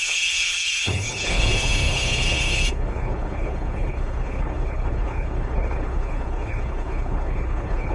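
A vehicle horn sounds for about three seconds over a low engine rumble. A truck's reversing beeper then beeps about three times a second over the engine and street noise.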